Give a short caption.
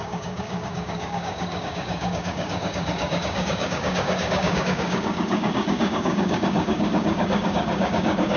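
Train hauled by the CT273 steam locomotive running past.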